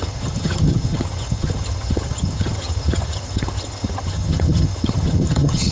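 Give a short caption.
Footsteps on a path of perforated concrete paving slabs, knocking along over a low, rumbling wind noise on the microphone.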